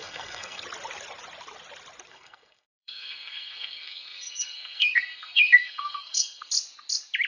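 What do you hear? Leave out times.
Birds singing.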